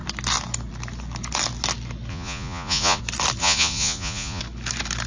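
A face mask's individual wrapper being torn open and handled, crinkling and crackling in irregular spells.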